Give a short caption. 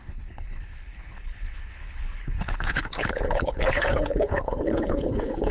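Muffled sloshing of shallow sea water against a camera held at the surface, with a faint steady whine.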